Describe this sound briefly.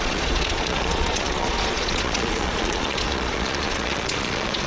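Marinated chicken wings sizzling in a preheated Lodge cast-iron skillet and on the hot grates of a Keg grill at about 225 degrees: a steady hiss with scattered crackles and pops.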